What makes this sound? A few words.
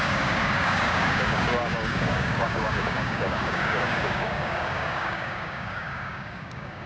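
jet engine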